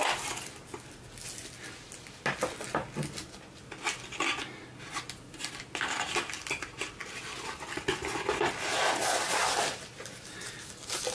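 Packaging handled by hand: a small cardboard box opened and rummaged with scattered taps and scrapes, and a plastic bag crinkling in two longer stretches, the second near the end.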